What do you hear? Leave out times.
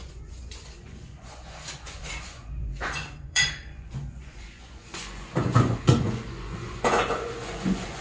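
Kitchen clatter of dishes and cutlery being handled.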